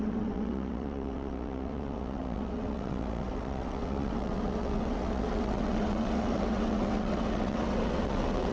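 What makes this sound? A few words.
skid steer engine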